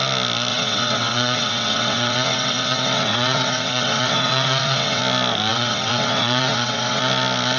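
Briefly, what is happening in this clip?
STIHL chainsaw running and cutting through tree limbs and logs, its engine pitch rising and falling as it revs and loads in the wood.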